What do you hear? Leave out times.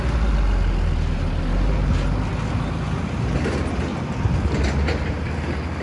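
Caterpillar 320B hydraulic excavator's diesel engine running steadily with a low drone as it digs dirt, with scattered sharp clanks and knocks from the bucket, soil and rocks.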